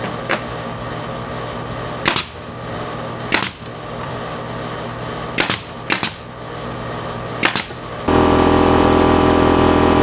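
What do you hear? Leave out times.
Pneumatic nailer firing about eight sharp single shots at irregular intervals, driving nails through wooden battens into the shed's board siding.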